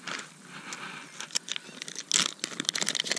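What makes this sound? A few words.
plastic bag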